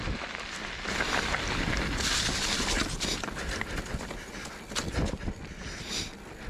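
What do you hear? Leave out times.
Wind buffeting the microphone over the tyres of a Commencal Meta HT hardtail mountain bike rolling along a gravel road.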